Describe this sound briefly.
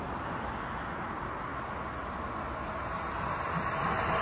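Metro-North M8 electric commuter trains passing.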